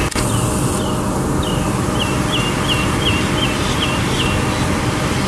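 A small songbird in the background repeating a short downslurred whistled note, a few faint notes at first, then a quick run of about eight at roughly three a second, over a steady low rumble.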